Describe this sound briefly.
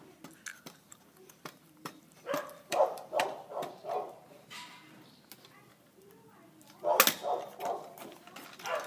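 A dog barking in four bouts of short, loud barks, with sharp clicks and knocks of a stunt scooter's wheels and deck on tarmac in between.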